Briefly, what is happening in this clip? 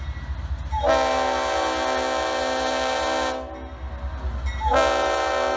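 Norfolk Southern diesel freight locomotive's multi-chime air horn blowing for a grade crossing as the train approaches, over the low rumble of its engine growing louder.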